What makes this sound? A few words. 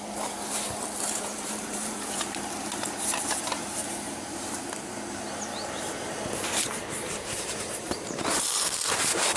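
arc welder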